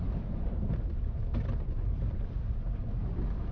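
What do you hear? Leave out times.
Small boat's outboard motor running steadily under way, with wind on the microphone and water rushing past the hull. A few sharp knocks.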